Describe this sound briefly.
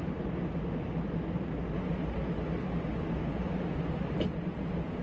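Steady drone of a KC-135 Stratotanker in flight, heard inside its boom pod: engine and airflow noise with a constant low hum.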